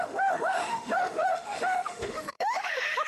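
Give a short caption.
Dog barking and yipping in rapid, repeated barks.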